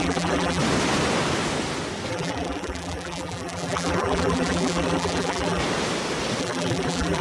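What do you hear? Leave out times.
Ocean waves breaking on the shore.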